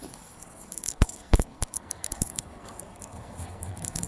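Handling noise from a handheld phone being moved and turned: a string of small clicks and rubs on the microphone, with two louder knocks about one and a half seconds in.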